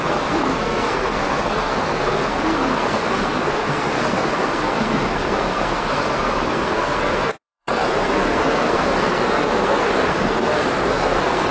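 Steady rush of flowing stream water over a rocky bed, cutting out for a moment about two-thirds of the way through.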